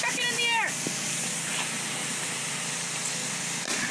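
A shaken water bottle bursting with one sharp bang near the end.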